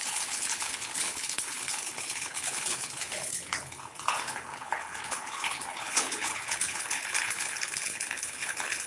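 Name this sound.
frying papad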